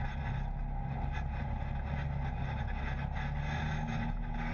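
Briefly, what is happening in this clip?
Polaris RZR side-by-side engine running steadily at trail speed, heard from inside the open cab.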